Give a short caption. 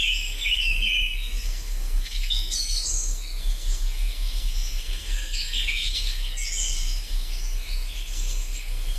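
Small birds chirping in short, high calls that come in quick runs, over a steady low hum.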